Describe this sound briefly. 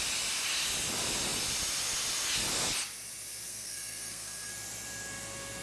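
Compressed air blasting out of the opened drain valve on the air receiver tank of an Atlas Copco GX11 rotary screw compressor, blowing down a little water.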